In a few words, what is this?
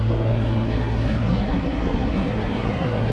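engine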